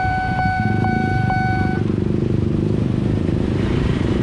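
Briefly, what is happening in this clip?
Level-crossing warning alarm sounding a steady high tone while a JR 205-series KRL electric commuter train passes.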